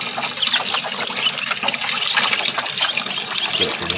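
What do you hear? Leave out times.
Water trickling and splashing around ducklings paddling in shallow water, with many short, faint high chirps.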